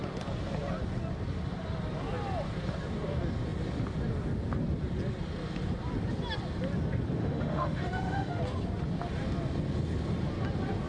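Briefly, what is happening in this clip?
Live courtside sound of an outdoor 3x3 basketball game: players' scattered shouts and calls over a steady rumble of wind on the microphone and a murmur of onlookers, with a few sharp knocks of the ball on the court.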